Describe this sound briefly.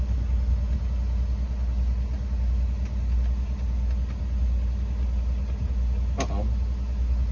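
Detroit Diesel two-stroke bus engine idling steadily, with a low, even drone.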